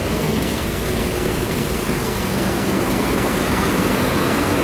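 Diesel engine of a Scania OmniCity N230UD double-decker bus running, heard over a steady rush of street noise.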